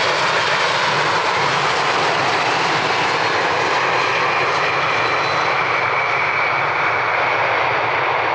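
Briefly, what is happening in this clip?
Twin-engine widebody jet airliner on final approach and landing. The turbofan whine builds as it nears.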